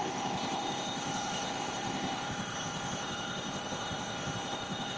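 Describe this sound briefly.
Boeing CH-47 Chinook's twin turbine engines and tandem rotors running steadily, heard from inside the cabin at the open cargo-hook hatch.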